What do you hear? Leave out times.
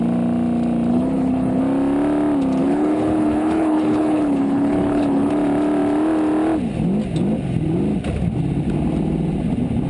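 Formula Offroad race buggy's engine heard from inside the cockpit.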